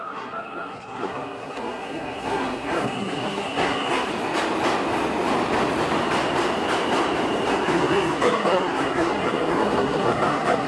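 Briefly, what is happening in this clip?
New York City Subway train running past on curved elevated track, its steel wheels squealing in a steady high tone and clicking over the rail joints.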